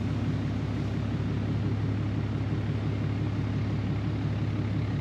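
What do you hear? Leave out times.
Pickup truck's engine running steadily at low speed, heard from inside the cab as a constant low hum with a fast, even pulse beneath it.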